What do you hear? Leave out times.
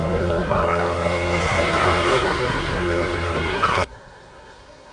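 A vehicle's engine running while driving, with road and wind noise.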